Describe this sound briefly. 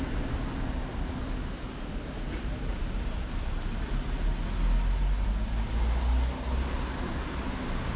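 City street traffic.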